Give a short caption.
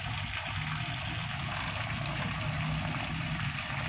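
Heavy rain falling steadily onto a flooded yard, drops splashing into standing water as a constant hiss.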